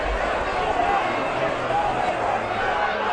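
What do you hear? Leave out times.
Rugby league stadium crowd: a steady hubbub with faint distant shouts.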